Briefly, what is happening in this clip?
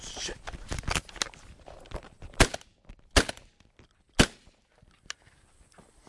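Footsteps rustling through dry weeds.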